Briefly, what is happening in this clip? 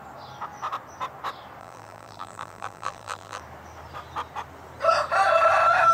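Farmyard ambience: small birds chirping throughout over hens clucking.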